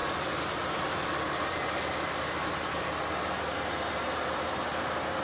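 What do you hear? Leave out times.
Railway locomotive running steadily close by: a loud, even noise with a few faint steady tones through it, unchanging throughout.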